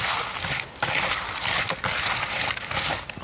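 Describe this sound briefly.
Hands tossing and turning whole small sprats in a plastic bowl to rub in black pepper and salt before frying: a continuous wet rustling with dense, irregular clicks of the fish against each other and the bowl.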